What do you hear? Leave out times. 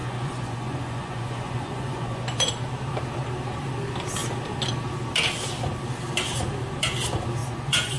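A metal ladle stirring bamboo shoots and chicken in sauce in a wok, knocking and scraping against the pan many times over a steady low hum.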